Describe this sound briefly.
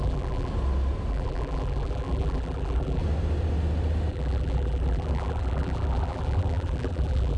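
Motorcycle engine running at a steady highway cruise, a loud, even low hum under road noise.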